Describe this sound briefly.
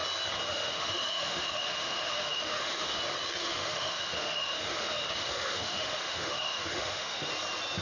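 Electric hand mixer running steadily, its beaters whisking cake batter in a bowl, with an even motor whine.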